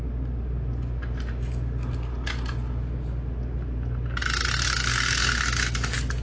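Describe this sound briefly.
Adhesive tape runner rolled across the back of a sheet of patterned paper.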